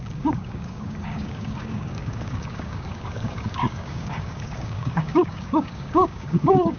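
Slurping and drinking coconut water straight from an opened green coconut, with a run of short pitched gulping sounds about two-thirds of the way in.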